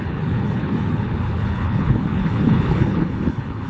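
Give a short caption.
Boeing 767 freighter's twin turbofan engines at takeoff thrust on the takeoff roll.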